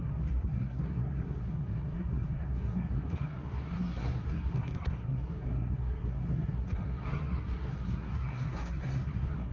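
Gulf Coast Riviera II 52-inch ceiling fan running steadily, its blades moving air with a low, even rush, with a few faint clicks.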